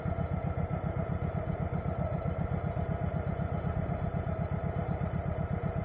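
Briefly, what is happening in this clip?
Motorcycle engine settling to a steady idle.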